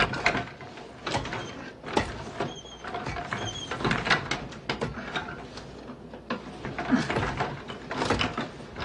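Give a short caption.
Manual wheelchair being wheeled by hand, its metal frame and wheels giving an irregular run of clanks, rattles and creaks.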